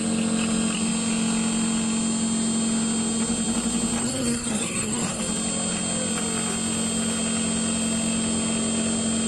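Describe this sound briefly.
CNC router spindle running at high speed with a small end mill milling aluminium: a steady machine whine made of several held tones over a cutting noise.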